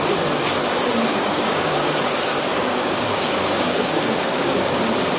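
Steady, high-pitched chorus of insects, likely crickets, with a few faint rustles of Bible pages being turned.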